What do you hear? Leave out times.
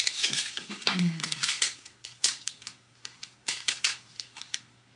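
Small plastic bags of diamond-painting drills being handled and opened.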